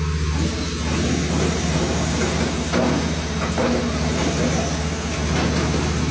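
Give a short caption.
Engine of a truck-mounted well-drilling rig running steadily under load.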